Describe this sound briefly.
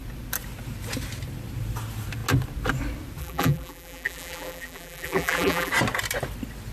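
WD-40 contact cleaner aerosol sprayed through its straw into the indicator stalk switch in short hissing bursts.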